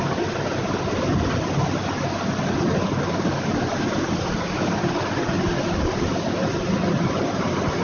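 Steady, fairly loud rumbling background noise with no distinct events.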